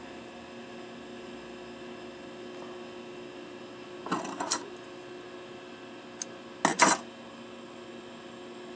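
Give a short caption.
Scissors snipping loose thread ends off a sewn fabric mask.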